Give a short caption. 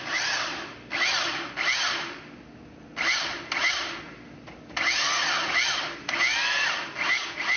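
Milwaukee right-angle drill driving a Cannon wire puller, running steadily under load as it reels in pulling rope.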